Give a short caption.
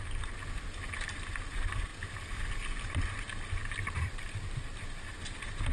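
Mountain bike riding fast over a rough dirt trail: a steady low rumble of wind on the microphone and trail vibration, broken by frequent knocks and rattles as the bike hits bumps.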